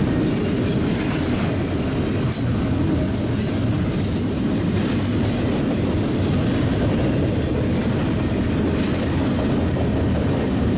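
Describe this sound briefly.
Union Pacific double-stack intermodal train's well cars rolling past at speed: a steady rumble of steel wheels on rail.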